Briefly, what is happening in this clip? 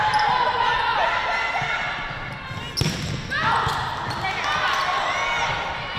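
Indoor volleyball play in a large gym: players' voices calling out and shouting through the rallies, with the sharp smack of ball contacts.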